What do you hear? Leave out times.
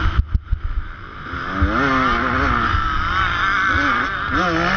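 2009 Yamaha YZ125's two-stroke single-cylinder engine ridden hard, its revs climbing and dropping again and again, with a heavy wind rumble on the microphone.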